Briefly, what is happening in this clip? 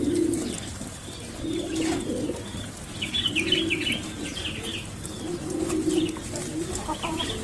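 Flock of domestic pigeons cooing over and over in low, repeated notes.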